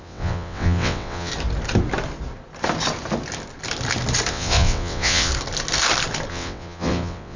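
Foil wrapper of a baseball card pack crinkling and tearing as it is opened by hand, in irregular crackles, loudest about five to six seconds in.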